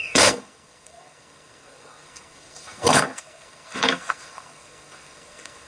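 Foam craft piece handled and pressed in the hands: a short high squeak at the start, then three brief rubbing knocks spread over the next few seconds.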